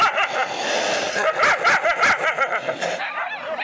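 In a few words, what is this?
dog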